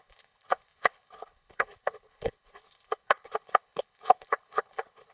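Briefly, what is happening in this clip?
Meat cleaver chopping fresh ginger on a wooden cutting board. A few separate strokes come first.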